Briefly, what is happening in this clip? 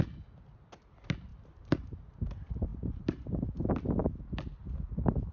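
Basketball bouncing on an asphalt driveway.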